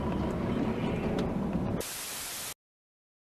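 Steady low engine and road rumble inside a truck cab. About two seconds in it gives way to a short burst of loud static hiss, then cuts off to dead silence.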